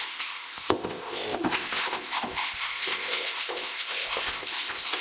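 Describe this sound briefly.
Metal-ringed spinning tops whirring and clattering in a plastic stadium, with a dense run of metallic clinks and scrapes as they knock against each other and the bowl walls.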